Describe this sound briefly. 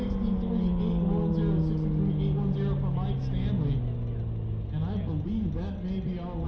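A car's engine on an autocross course, its pitch climbing and dropping again and again as the driver accelerates and lifts between the cones.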